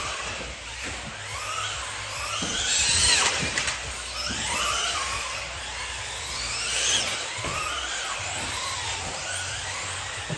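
Schumacher CAT L1R electric four-wheel-drive RC buggy lapping a carpet track: the motor whine rises and falls with each burst of throttle and braking. Short knocks come from the car landing off jumps and hitting the track, over a steady low hum.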